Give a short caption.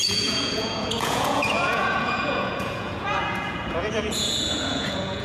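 Badminton rally in a large indoor hall.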